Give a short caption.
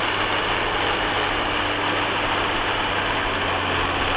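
A John Deere tractor's diesel engine runs steadily under load as it pulls a disc harrow through dry soil.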